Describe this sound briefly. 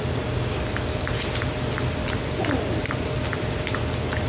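Maltipoo puppy licking and chewing a supplement off a person's fingertips.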